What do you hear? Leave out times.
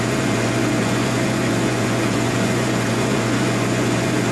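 Hot-air rework station blowing steadily onto a phone circuit board: a constant low hum with fan hiss.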